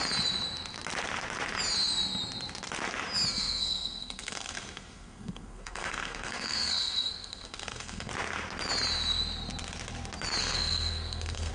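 Brothers Pyrotechnics Air Strike, a 144-shot combination roman candle cake, firing volleys of sharp shots about once a second. Many volleys are followed by short whistles that dip slightly in pitch, and there is crackle among the shots. There is a brief lull partway through, and the firing tails off near the end.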